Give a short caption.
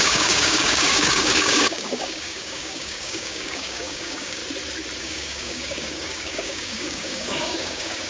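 Hot spring water trickling into a small pool in the reeds, close to the microphone, with crackles of dry reed stalks.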